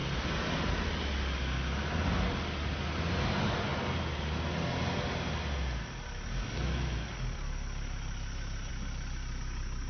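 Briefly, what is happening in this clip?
4x4 truck engine running under load, with a few sharp knocks.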